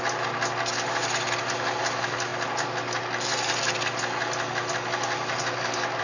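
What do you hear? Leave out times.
Metal lathe running steadily with a hum, while 400-grit sandpaper held by hand against a small model spar spinning in its three-jaw chuck adds a hiss that swells with each pass.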